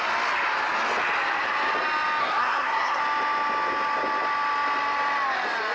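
1977 Kawasaki Sno-Jet snowmobile's two-stroke engine running steadily as the sled pulls up. Near the end the engine note drops as the throttle is let off.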